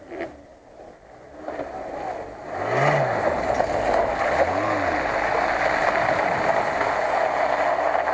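Lada Niva engine revving up and falling back twice as the SUV drives through mud, under a loud steady rushing noise that sets in about two and a half seconds in.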